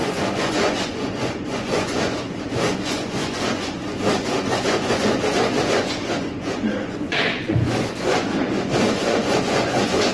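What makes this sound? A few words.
hand tool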